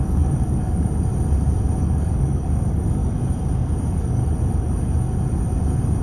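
Steady low rumble of vehicles idling in traffic stopped at a red light.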